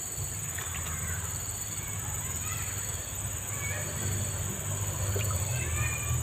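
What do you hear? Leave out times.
Steady high-pitched insect chorus, with faint bird chirps here and there and a low hum underneath.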